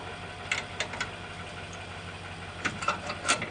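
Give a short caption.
Pickup truck engine idling steadily.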